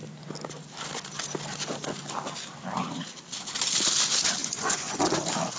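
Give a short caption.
A standard poodle and a Portuguese water dog playing rough together in snow, with faint dog noises and scuffling.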